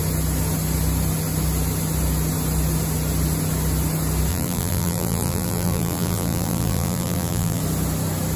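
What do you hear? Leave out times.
A grain auger running with its engine throbbing in a steady low beat as it pours cleaned seed peas into a grain truck's trailer.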